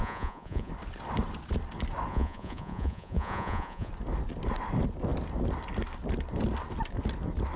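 Running footsteps on a muddy dirt track in a quick, steady rhythm, each stride a dull thud with the rifle and gear jostling, and hard breathing over them.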